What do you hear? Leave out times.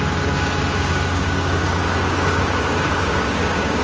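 Kubota ER448 four-row, 48-horsepower diesel combine harvester running under load as its header cuts and feeds in standing rice.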